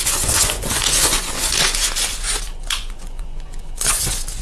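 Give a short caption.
A square sheet of origami paper being folded by hand: rustling as it is lifted and bent, and sharp swipes as the creases are pressed flat, in irregular strokes with short pauses between folds.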